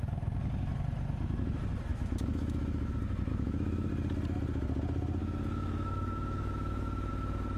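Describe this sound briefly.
Triumph Scrambler 1200 XE's 1200 cc parallel-twin engine running as the motorcycle is ridden on a rough track, its revs rising and falling with the throttle.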